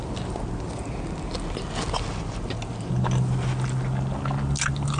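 A person biting into a bacon burger and chewing it, with small mouth clicks and a few sharper smacks near the end. A low steady hum comes in about three seconds in.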